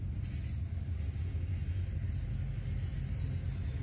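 Steady low vehicle rumble, nearly all of it deep bass, with no distinct events.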